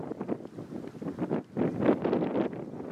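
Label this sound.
wind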